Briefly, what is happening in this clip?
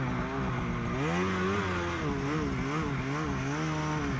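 Snowmobile engine revving up and down over and over while the sled is ridden through deep snow between trees.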